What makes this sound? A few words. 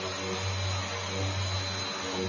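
orbital sander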